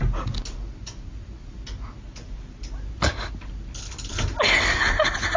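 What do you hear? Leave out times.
A cat climbing and bumping against furniture and a window frame.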